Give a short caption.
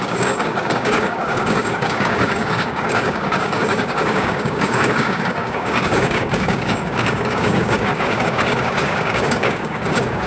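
Narrow-gauge Garratt steam locomotive and its train running along the line: a loud, steady rumble with a stream of clicks from the wheels over the rail joints.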